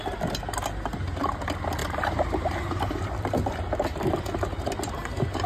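Hand churner (madhani) spun back and forth between the palms in a steel pot of thick curd, a quick run of wet sloshing and small knocks as lassi is churned.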